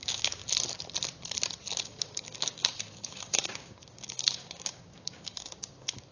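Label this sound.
booster pack wrapper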